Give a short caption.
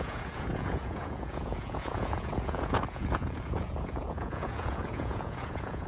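Wind buffeting the microphone of a moving skier, a loud rumble that swells and eases, with the hiss and scrape of skis on packed snow.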